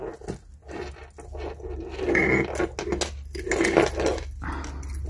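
Small metal jewelry chains and charms clinking and rustling as a tangled clump of costume jewelry is handled and pulled apart, with irregular small clicks.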